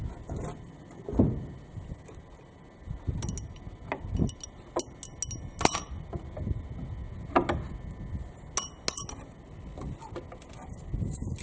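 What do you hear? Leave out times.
Cast-iron cylinder head of a Chevy 283 small-block being worked loose and lifted off the block: knocks, scrapes and clanks of metal.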